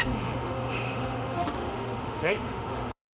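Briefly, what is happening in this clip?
A steady, even-pitched engine hum.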